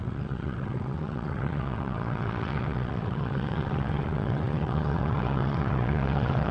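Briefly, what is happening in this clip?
Class 56 diesel locomotive 56034 working a loaded MGR coal train, its engine running steadily under load.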